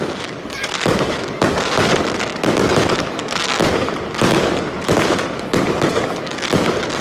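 Fireworks display: aerial shells bursting in quick succession, a dozen or so sharp bangs at uneven intervals, with crackling between them.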